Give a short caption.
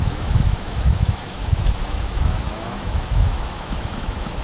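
An insect chirping steadily in a fast, even pulsing high note.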